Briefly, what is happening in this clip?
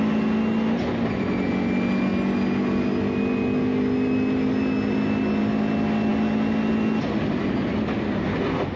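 Race car engine heard from inside the cabin, pulling hard under full throttle: its pitch climbs and drops back several times as it shifts up through the gears.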